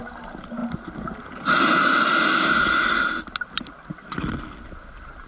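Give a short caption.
Underwater breathing through a scuba regulator: long stretches of exhaled bubbles gurgling.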